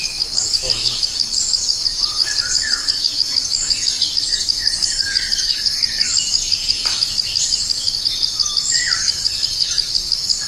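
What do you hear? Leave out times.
Outdoor nature ambience: a steady, high, fast-pulsing insect trill runs without a break, with scattered short bird chirps over it.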